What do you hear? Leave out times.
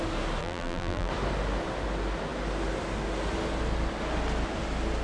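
High surf breaking and washing up a sandy beach, a steady rushing noise, with a heavy low rumble of wind on the microphone.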